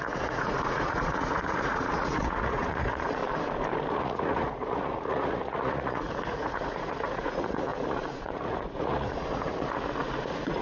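Studded fat-bike tyres on a Trek Farley 7 rolling over crunchy ice and snow, a steady gritty crackle of many fine clicks, with wind on the microphone. One sharper click stands out about ten and a half seconds in.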